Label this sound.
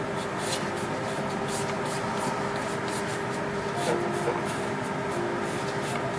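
paintbrush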